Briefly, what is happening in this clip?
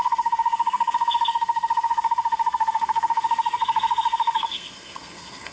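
Recorded call of the takur bukit barbet, used as a bird-lure call.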